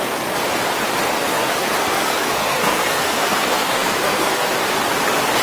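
Flooded, muddy river rushing over boulders: a steady, loud rush of fast white water through rapids.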